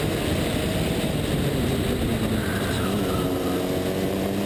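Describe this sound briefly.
Aixro XR50 single-rotor Wankel engine of a racing kart at race pace, heard from on board: its pitch climbs as it accelerates along the straights and drops sharply several times as the driver lifts and brakes for corners.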